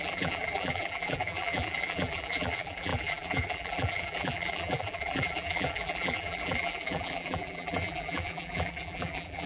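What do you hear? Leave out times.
Fleischmann toy steam engine running on compressed air, clattering at a rapid, even beat as it drives a small tinplate Wilesco carousel.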